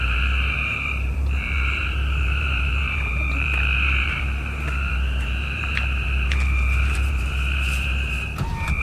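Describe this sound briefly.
A chorus of frogs calling at night, with short trilled calls overlapping one after another without a break. A steady low rumble runs underneath.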